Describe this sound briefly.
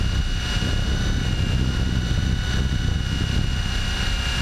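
RC helicopter's motor and rotors heard from a camera mounted on the helicopter itself.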